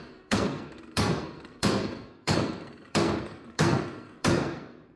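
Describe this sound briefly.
Hammer blows on a steel angle clip welded to a pipe held in a vise, in a clip test of the weld's strength.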